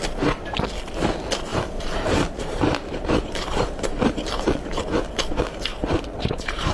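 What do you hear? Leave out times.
Soft freezer frost being bitten and chewed close to the microphone: a dense, unbroken run of crisp crunching and crackling.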